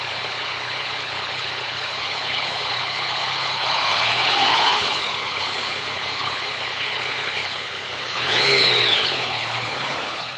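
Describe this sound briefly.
Yamaha MT-09 Tracer's inline-three engine running at low speed in slow stop-and-go traffic, a steady low engine note under wind and road noise.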